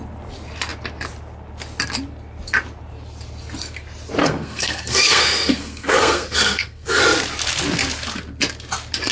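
Scattered small clicks and knocks of objects being handled, then from about four seconds in a run of louder rustling and scraping noises, over a low steady hum.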